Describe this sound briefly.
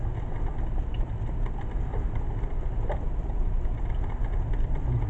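Drip coffee maker brewing: water bubbling and gurgling through the machine and coffee dripping into the glass carafe, heard as an even low noise with scattered small pops.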